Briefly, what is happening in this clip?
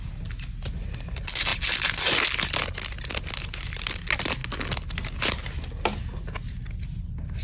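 Foil wrapper of a Magic.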